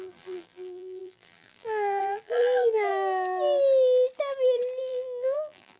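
A high-pitched voice making long, drawn-out wordless sounds: a faint hum early, then loud held cries from about two seconds in, some gliding down in pitch, ending about half a second before the end.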